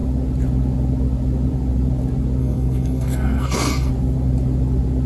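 Steady low hum, with one brief light scrape or tap about three and a half seconds in, as a paintbrush is worked over a plastic paint palette.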